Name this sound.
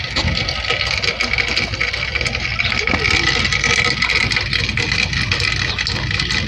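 rain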